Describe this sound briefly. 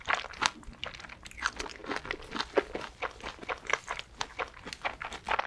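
Close-miked biting and chewing of a fried sausage.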